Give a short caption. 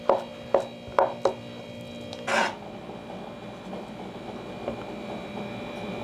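Kitchen knife chopping boiled potato and carrot on a wooden cutting board.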